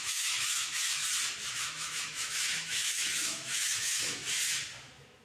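Hand sanding of a plastered false ceiling: sandpaper rubbed back and forth over the plaster in quick scratchy strokes, about two to three a second, stopping about five seconds in.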